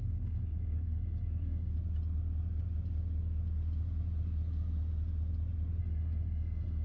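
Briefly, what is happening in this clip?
1957 Ford Thunderbird's V8 engine running with the car under way, a steady low drone with road noise and a few faint ticks.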